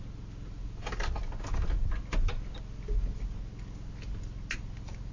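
Steady low hum of a running portable 2,000-watt generator, with scattered clicks and knocks of things being handled on a counter: a cluster in the middle and one sharp click about four and a half seconds in.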